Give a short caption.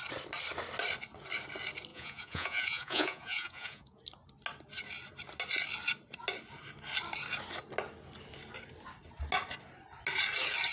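A spoon scraping and clinking against a dish again and again as dinuguan (pork blood stew) is scooped up and eaten, close to a phone's microphone.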